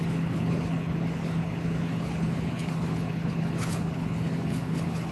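Room tone: a steady low hum over a background hiss, with a few faint ticks.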